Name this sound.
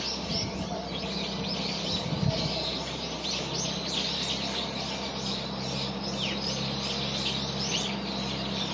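birds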